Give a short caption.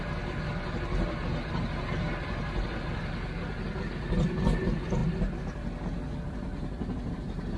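Supercharged V8 in a speed boat idling steadily.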